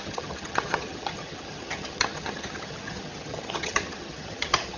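Computer keyboard keystrokes: an irregular scatter of key presses with short pauses between them, over a steady background hiss.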